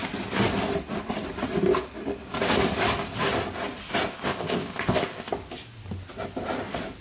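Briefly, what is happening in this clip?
Glove box liner being worked and pushed into a tight opening under a car's dashboard: irregular rubbing, scraping and light knocks.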